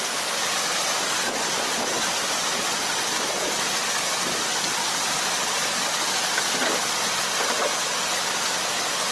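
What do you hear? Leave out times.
Tractor engine running steadily while a Kobashi harrow churns water and mud in a flooded paddy for puddling, the churning giving a loud, even hiss like rain.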